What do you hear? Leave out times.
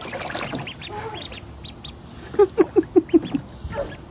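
White Crested ducklings peeping in short high chirps while they dabble in shallow water.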